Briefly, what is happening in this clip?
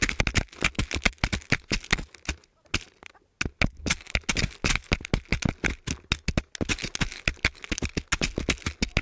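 Chickens pecking scratch grains right at a GoPro camera: rapid, irregular clicks of beaks striking the grain and the camera housing, with a few short pauses.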